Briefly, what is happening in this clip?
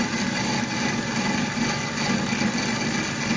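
GS260 metal-cutting band saw running its blade through a rectangular metal tube: a steady machine noise with a high, continuous whine from the blade in the cut.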